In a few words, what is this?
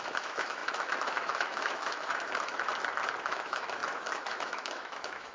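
applause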